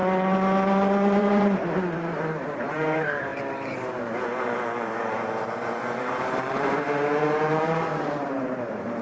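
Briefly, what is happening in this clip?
Club100 two-stroke kart engine at race pace, heard onboard.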